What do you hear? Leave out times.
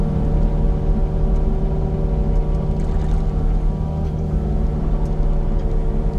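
Engine of a piece of heavy land-clearing equipment running steadily, with a low rumble.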